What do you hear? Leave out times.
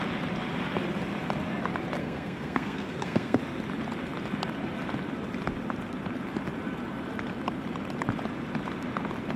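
Steady rain hiss with scattered sharp raindrop taps. Under it.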